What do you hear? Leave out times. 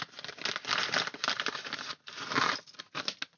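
Clear plastic bag crinkling as it is handled and opened.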